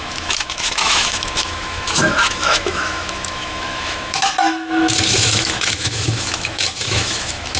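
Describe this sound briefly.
Scattered light metallic clicks and clinks from handling the open door of a Drolet HT 2000 wood stove.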